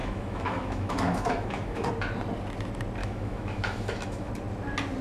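Scattered soft clicks and rustles as a long-haired cat brushes its fur and nose against the phone, over a steady low room hum.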